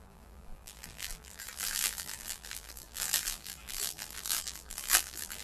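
Foil trading-card pack wrapper being torn open and crinkled by hand, an uneven run of crackles and rustles with one sharp crack about five seconds in.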